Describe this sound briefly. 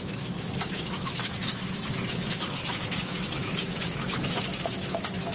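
Food sizzling on a hot griddle.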